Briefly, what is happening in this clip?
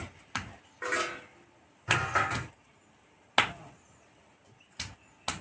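Knife cutting mahua fruit on a slab.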